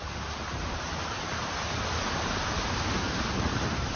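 Floodwater churned up by a car driving through it: a steady rush of splashing water.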